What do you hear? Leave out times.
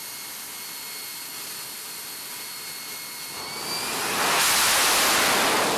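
Jet engine of the Bone Shaker jet semi truck running with a steady high whine.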